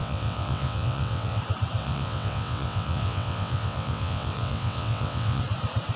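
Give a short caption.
A small engine idling steadily with a fast, even throb.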